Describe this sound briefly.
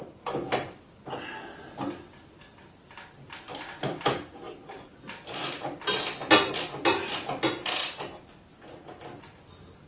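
Clinks, knocks and rattles of metal mounting hardware being handled at a garage door opener's ceiling brackets.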